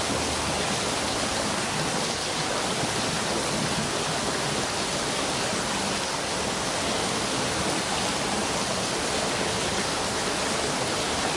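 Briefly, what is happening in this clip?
Steady rush of running water in a polar bear pool.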